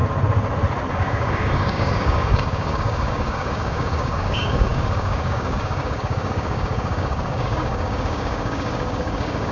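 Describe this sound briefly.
Motorcycle engine running steadily while riding along a road, with a constant low rumble.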